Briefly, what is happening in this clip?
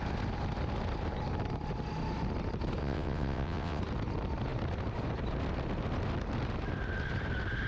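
Go-kart engine running on track, its pitch rising and falling with throttle and speed, over a loud rushing noise.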